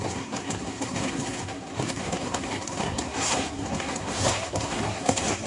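Thick, reducing milk bubbling and spluttering in a steel kadhai while a silicone spatula stirs and scrapes across the pan bottom, giving a run of irregular soft pops and scrapes. A steady low hum runs underneath.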